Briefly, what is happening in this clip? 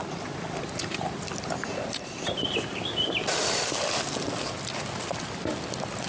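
People eating: chewing and smacking on cooked bird meat, with scattered small clicks.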